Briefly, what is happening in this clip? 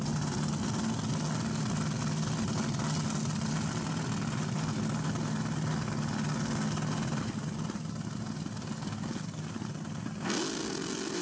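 Top alcohol dragster engines idling loudly at the starting line, a steady deep drone.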